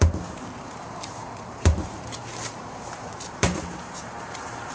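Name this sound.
sledgehammer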